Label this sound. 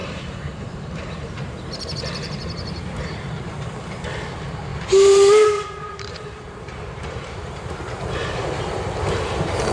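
steam train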